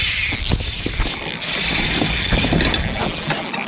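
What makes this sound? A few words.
fishing reel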